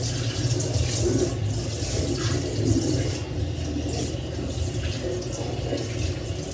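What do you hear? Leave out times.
Water running from a kitchen faucet's pull-down sprayer into a stainless steel sink as dishes are rinsed under it, with a few sharp knocks.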